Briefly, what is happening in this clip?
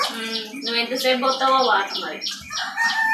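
Domestic chickens calling: a rooster crowing, with a quick run of short, high peeps through most of the stretch.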